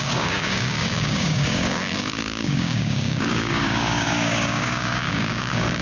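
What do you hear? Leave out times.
Motocross bike engines revving on the track, among them a 2022 Kawasaki KX450 four-stroke single, their pitch rising and falling over and over with the throttle.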